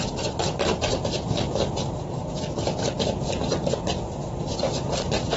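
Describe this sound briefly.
Tarot deck being shuffled by hand: a faint, rapid, uneven run of small clicks as the cards slide and tap against each other.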